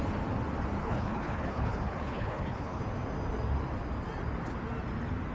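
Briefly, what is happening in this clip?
City street ambience: a steady wash of traffic noise from cars on the road.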